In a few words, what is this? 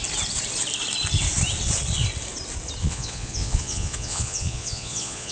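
footsteps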